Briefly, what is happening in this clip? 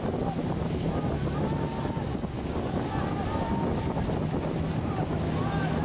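A boat engine running steadily at an even pitch.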